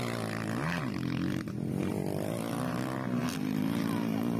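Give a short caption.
Several motocross dirt bike engines revving out on the track, their pitch repeatedly climbing and dropping as the riders work the throttle.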